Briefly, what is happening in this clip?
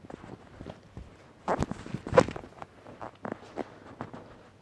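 A scattering of light, irregular clicks and knocks.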